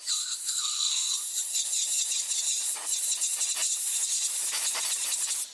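Compressed-air blow gun blasting a loud, steady hiss of air that starts abruptly and cuts off just before the end, blowing dirt off hydraulic hose fittings.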